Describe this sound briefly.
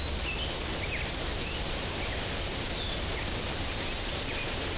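Wind blowing through meadow grass and tree leaves: a steady rustling hiss over a low rumble.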